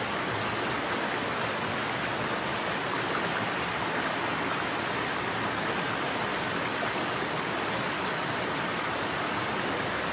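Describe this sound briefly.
A mountain headwater stream running over rocks and small cascades, a steady wash of flowing water.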